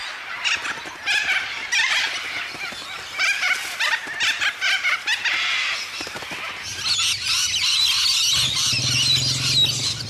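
A flock of little corellas screeching, with many short, harsh calls overlapping. About seven seconds in, this gives way to a denser, higher chattering of rainbow lorikeets, with a low steady hum underneath near the end.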